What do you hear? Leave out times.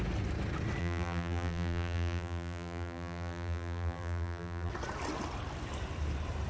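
Wind rumbling on the microphone over the wash of sea waves.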